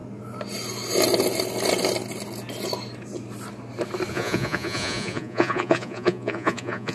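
Ice sliding and scraping in a plastic tub tipped up to the mouth, then ice being chewed close to the microphone. Rapid sharp crunches come in the last couple of seconds.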